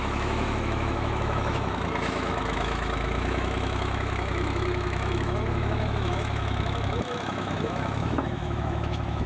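Diesel engine of a loaded Tata Daewoo Novus 25.5 t dump truck running with a low, steady rumble as the truck moves slowly past. About seven seconds in, the low engine sound drops off suddenly.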